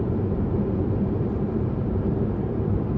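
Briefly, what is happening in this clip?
Steady car engine and tyre noise of driving at motorway speed.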